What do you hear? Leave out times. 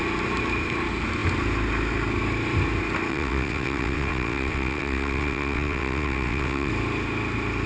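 Quad bike (ATV) engine running steadily under way, heard close up.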